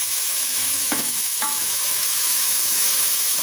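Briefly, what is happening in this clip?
Freshly added sliced onions frying in hot oil in a pressure cooker, a steady sizzle. A spoon stirs them, clinking against the pot a few times.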